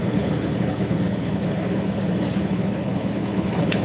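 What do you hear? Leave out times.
Steady low machine drone with a few faint ticks.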